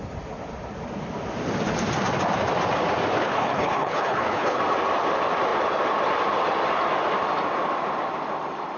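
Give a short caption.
Danish steam locomotive R 946 and its train on the move.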